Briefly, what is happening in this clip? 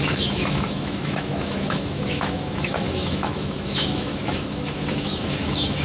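Two kittens lapping milk from a saucer.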